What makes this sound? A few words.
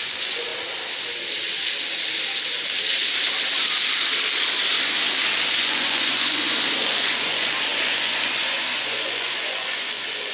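train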